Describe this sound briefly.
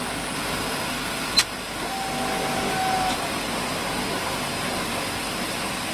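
Twin Otter's two PT6A turboprop engines running steadily, heard from inside the cabin: a dense drone with a high, steady turbine whine.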